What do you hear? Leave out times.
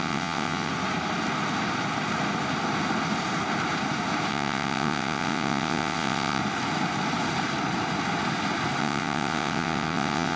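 New Holland CX 7.90 combine harvester running while harvesting maize with an eight-row corn header: a steady mechanical drone with several whining tones.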